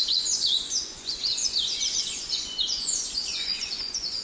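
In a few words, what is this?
birds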